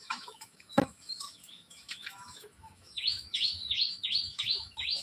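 A bird calling in a quick run of about six descending chirps, starting about two and a half seconds in. A sharp knock sounds about half a second in.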